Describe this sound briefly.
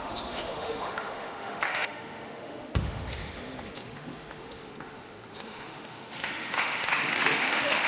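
Table tennis rallies: the celluloid ball clicking off rubber bats and the table, with sports shoes squeaking on the court floor.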